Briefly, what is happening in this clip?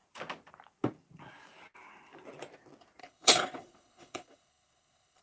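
Knife and fork clinking and scraping on a plate while food is cut, with several short knocks of tableware on a table.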